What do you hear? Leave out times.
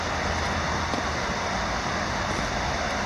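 Steady rushing of river water spilling over a low weir, with a low rumble underneath.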